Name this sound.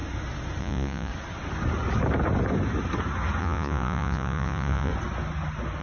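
wind noise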